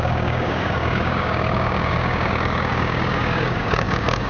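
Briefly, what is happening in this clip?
Diesel engines running steadily at idle.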